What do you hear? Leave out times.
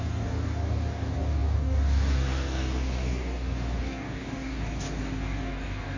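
A motor vehicle's engine running, its low hum shifting in pitch a few times.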